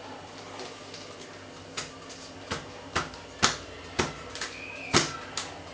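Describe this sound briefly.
A filled metal springform cake tin knocked down again and again on a cloth-covered tiled counter, to settle the batter before baking.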